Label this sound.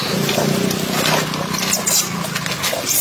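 monkey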